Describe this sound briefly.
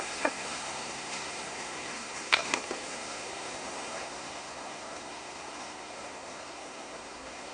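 Steady even hiss that slowly fades.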